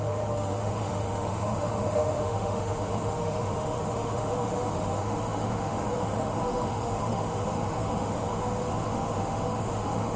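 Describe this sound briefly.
Front-loading washing machine on a spin cycle: a steady motor whine over a low hum from the spinning drum.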